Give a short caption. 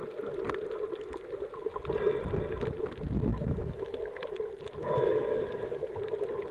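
Underwater sound picked up by a camera moving over a shallow coral reef.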